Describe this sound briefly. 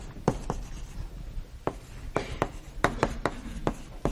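Writing on a lecture-hall board.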